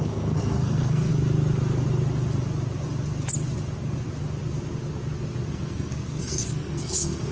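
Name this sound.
motor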